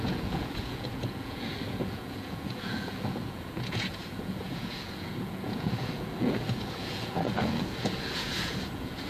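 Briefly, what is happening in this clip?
Road noise inside a moving car's cabin: the engine and tyres running on a wet road, steady, with a few brief louder knocks.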